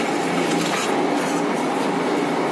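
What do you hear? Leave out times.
High-speed roll forming machine running, its rollers forming steel strip into POP false-ceiling channel: a loud, steady running noise with a low hum and a faint higher whine, dotted with irregular metallic clicks and clinks.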